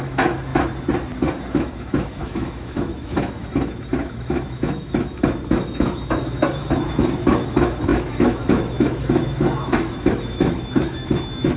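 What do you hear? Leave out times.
Flatbed cart with a large box on it rolling over a hard store floor.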